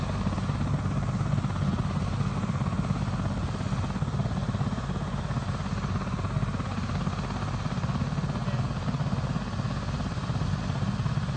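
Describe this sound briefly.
Helicopter on the ground with its engine and rotor running, a steady drone that does not change.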